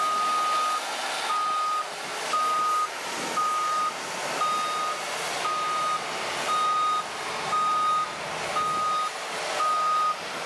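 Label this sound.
backup alarm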